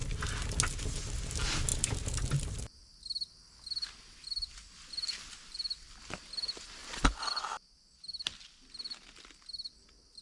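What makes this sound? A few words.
cricket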